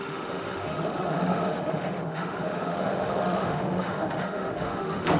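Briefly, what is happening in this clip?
Bandsaw sawmill running and sawing through a pine log: a steady machine hum under a building noise of cutting.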